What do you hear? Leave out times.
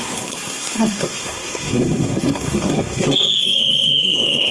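Whistling fireworks on the back of a homemade go-kart.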